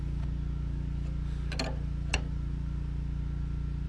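Two light metallic clicks about half a second apart, as a wrench is fitted to a steel hydraulic hose fitting to tighten it into its bracket. A steady low hum runs underneath.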